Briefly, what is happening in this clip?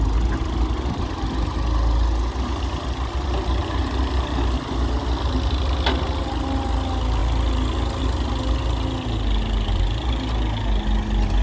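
Diesel engines of a Hyundai Robex 1300W wheeled excavator and a farm tractor running, the excavator's engine rising and falling with load as it digs and swings.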